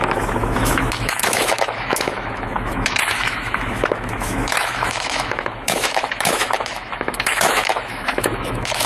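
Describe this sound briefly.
Gunfire in a firefight: dozens of sharp shots at irregular intervals, sometimes in quick runs.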